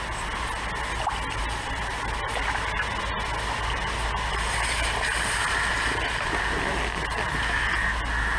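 Steady low rumble of wind on the microphone over faint outdoor background noise, with one short sharp tick about a second in.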